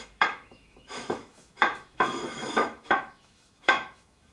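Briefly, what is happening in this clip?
A plate rocking on oak tabletop boards, clacking against the wood in irregular knocks as it is pressed and tilted. The wobble shows that the boards are still slightly uneven.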